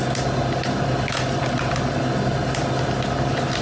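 Plastic pouch of ready-boiled eggs being pulled open by gloved hands: a handful of sharp crinkles and ticks of the plastic, scattered over a steady hum.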